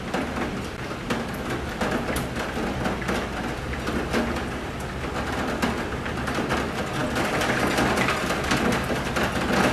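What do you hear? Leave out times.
Outdoor evening ambience under trees.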